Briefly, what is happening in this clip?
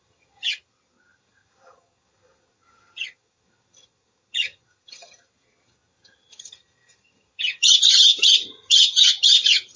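Budgerigars chirping.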